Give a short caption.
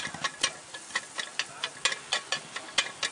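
A flat metal spatula repeatedly strikes and scrapes a black pan as boiled tapioca is chopped and mixed into fried beef, with the food sizzling underneath.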